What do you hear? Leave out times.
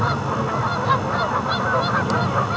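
A large flock of geese honking continuously, a dense chorus of many overlapping calls.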